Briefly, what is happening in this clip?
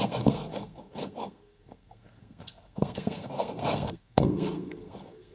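Scattered knocks, scrapes and short rustling bursts in a dog kennel, with a few sharp clicks, as a dog noses about the floor for thrown treats.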